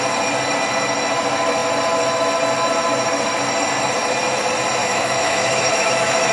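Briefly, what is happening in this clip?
SNB 400 metal lathe running steadily with a constant whine, turning a warped Golf 4 brake disc to skim its braking surface true.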